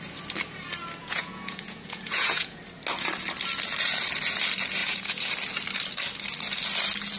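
Plastic bag crinkling and tearing as it is opened by hand to take out a new cam chain, with scattered sharp clicks.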